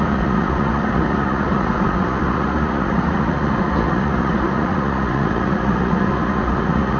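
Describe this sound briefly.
Steady engine drone heard inside a totally enclosed lifeboat.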